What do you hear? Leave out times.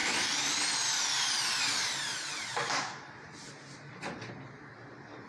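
Corded electric hand drill running.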